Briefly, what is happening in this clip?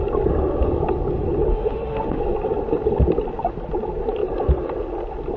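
Muffled underwater ambience picked up by a submerged camera.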